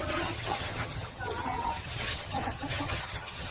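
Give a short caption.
A flock of hens clucking in short, overlapping calls while they scratch through a deep litter of dry leaves. The leaves rustle under their feet.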